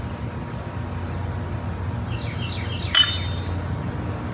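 A single sharp metallic clink with a brief high ring, about three seconds in, as the metal pole of a pool-skimmer net knocks against something; otherwise a low steady background hum.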